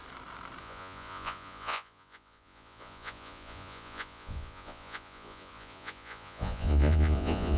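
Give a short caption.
Homemade spinning tops made of metal spacer washers on ballpoint-pen barrels spinning and wobbling on a vinyl-tile floor, the washer rims scraping with many small irregular clicks and rattles.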